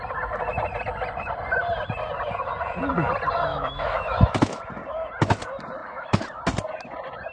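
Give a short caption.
A flock of geese honking in flight, many birds calling over one another.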